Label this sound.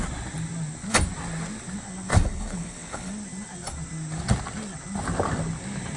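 fruit bunches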